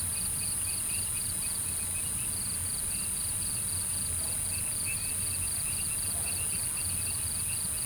茅埔坑, Taomi Ln., Puli Township - Insects called
Frogs chirping, Small road at night, Insects called